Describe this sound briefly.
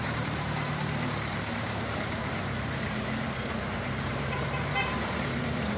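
Busy street traffic: motorcycles, cars and jeepneys running and passing close by.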